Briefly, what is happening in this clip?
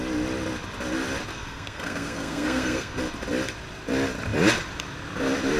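Enduro motorcycle engine revving up and down as the bike rides a rough track, its pitch rising and falling, with a few sharp clattering knocks.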